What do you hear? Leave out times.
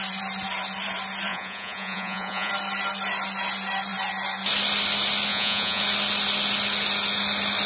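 Steady scratchy hiss of rust being abraded from a steel knife blade, over a faint steady hum.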